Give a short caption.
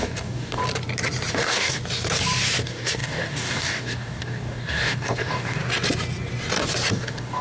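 Paper greeting cards being handled at a store card rack: cards slid against each other, taken out and turned in the hand, in a run of short scrapes, rustles and sharp clicks over a steady low hum.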